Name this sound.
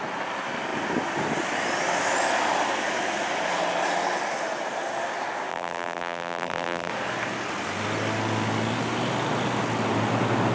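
fire engine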